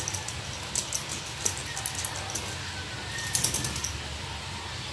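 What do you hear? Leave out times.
Domestic cat scratching its neck and collar with a hind paw: a quick run of small dry clicks and scratches.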